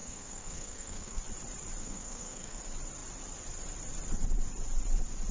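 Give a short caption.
Insects chirring in a steady, high, continuous buzz, with gusts of wind rumbling on the microphone now and then.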